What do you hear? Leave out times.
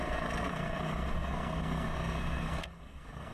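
Dirt bike engine running, its pitch rising and falling with the throttle on a rough trail.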